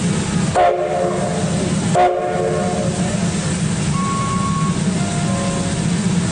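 C11 steam locomotive's whistle sounding two short blasts about a second and a half apart, over a steady background hiss.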